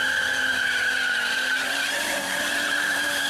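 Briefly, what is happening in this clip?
Holden VN Commodore's 3.8-litre Buick V6 held at high revs through a burnout, with the spinning rear tyres squealing.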